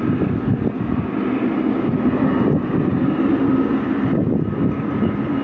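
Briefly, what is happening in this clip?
Boeing 777-300's twin turbofan engines running at taxi power as the airliner rolls past: a steady rumble with a faint, even whine above it.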